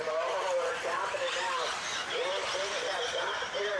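A race commentator's voice calling the race, with electric RC off-road buggies running on the dirt track in the background.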